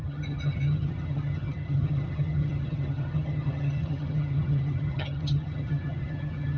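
Brass-melting pit furnace burning hard: a loud, uneven low rumble of the fire with a steady hum over it. A couple of faint clicks about five seconds in.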